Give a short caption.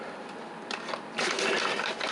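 Paper rustling and crinkling as a small folded paper packet is handled and unwrapped by hand.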